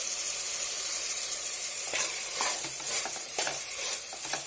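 Cauliflower and onion masala sizzling in oil in a pressure cooker pot. From about one and a half seconds in, a metal ladle stirs it with a series of scrapes and knocks against the pot's side.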